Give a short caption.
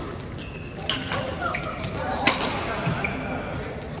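Badminton rackets striking a shuttlecock during a doubles rally.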